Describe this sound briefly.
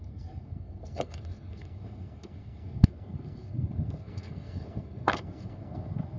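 Scattered sharp metallic clicks and clinks of pliers working the hose clips and fittings on a diesel engine's tandem pump, with the engine switched off.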